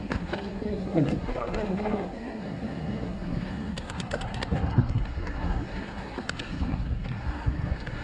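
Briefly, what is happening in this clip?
Mountain bike riding fast down a dusty dirt trail: tyres rumbling over dirt and rocks, with scattered clattering knocks from the bike over bumps.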